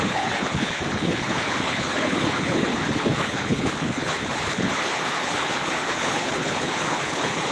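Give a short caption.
Torrential rain pouring down in strong wind, a loud steady rush of water.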